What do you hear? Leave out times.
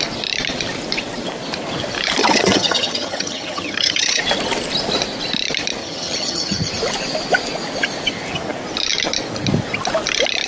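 Garganey calling.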